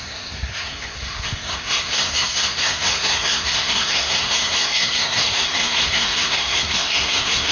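Two-cylinder steam locomotive 475.111 pulling away: its exhaust beat sets in about two seconds in as a fast, even run of hissing chuffs. Near the end a low rumble suddenly takes over.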